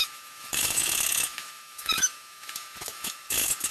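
Hand-pumped 50-ton hydraulic shop press at work pressing a bearing onto a differential, with metal parts handled: scattered sharp metal clicks and two short noisy bursts, one about three-quarters of a second in and one near the end.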